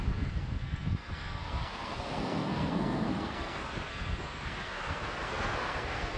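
Surf washing and breaking against rocks, with wind buffeting the microphone in uneven gusts.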